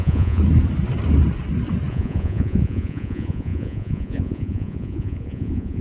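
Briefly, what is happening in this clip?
Boat motor running steadily.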